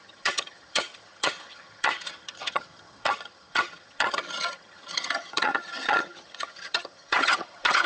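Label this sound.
machete chopping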